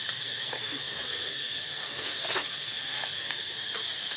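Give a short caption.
Steady, unbroken high-pitched insect chorus, with a few faint scattered clicks and rustles.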